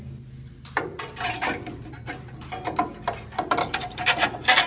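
Irregular plastic and metal clicks and knocks as a sealed-beam headlight and its metal retaining ring are handled and pushed into the headlight bucket, starting about a second in. A steady low hum runs underneath.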